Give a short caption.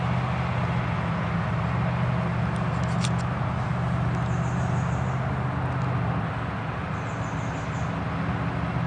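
Krone Big X 770 forage harvester running steadily under load as it chops maize: a distant, even engine drone with a hiss from the cutting and blowing. A few short, faint high chirps come and go.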